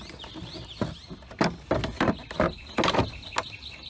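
Hard plastic knocking and clicking as a 2007 Honda CR-V tail light assembly is pressed back into its mounting tabs: a cluster of about eight sharp taps starting about half a second in, the loudest early in the run, then stopping.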